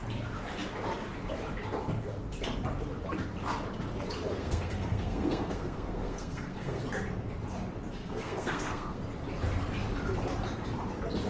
Peyia, Cyprus - Blow Hole, Cyprus
Found this little blow hole in the sea cave systems near the shipwreck of Edro III. There were two fissures to "post" microphones through. This selection is a short segment extracted from a 75 minute recording. I suspended 2 Brady (Primo capsule) mics to within 50 cm of the water surface recording to Olympus LS11. I was entranced by the immediate and immersive experience. The resonance and reverberation within the cave, the subtle and gentle rhythms and splashings with the pedal note of the waves breaking just along the coast. A beautiful location, we sunbathed (17C!) and enjoyed a shimmering, calm sea in that inexplicable winter sunlight.